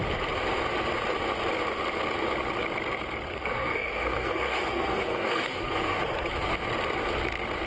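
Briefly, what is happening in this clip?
Onboard sound of an HPI Mini Trophy RC truck running on a Velineon VXL-3s brushless system: a steady motor and gear whine with tyre rumble on asphalt, loud and close.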